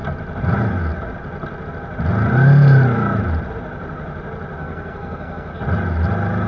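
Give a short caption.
Yamaha R3's parallel-twin engine in slow stop-and-go traffic: a steady low idle broken by several short revs that each rise and fall in pitch.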